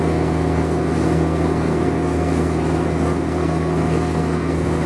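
TIG welder under load at about 80 to 100 amps, making a silicon bronze braze weld: a steady, loud electrical hum with a hiss over it.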